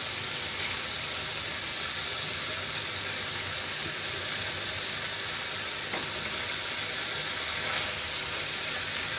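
Thick onion, tomato and yogurt masala gravy sizzling steadily in a frying pan, with a couple of faint soft knocks as the fried meatballs are set into it.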